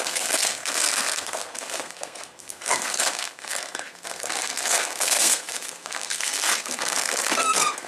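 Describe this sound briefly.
Border collie ripping and crumpling gift wrapping paper with its teeth and paws: irregular bursts of crinkling and tearing paper.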